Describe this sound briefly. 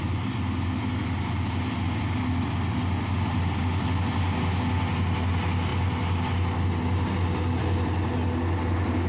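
Diesel locomotives hauling a loaded freight train approach and pass close by, a steady low engine drone that grows louder as they near.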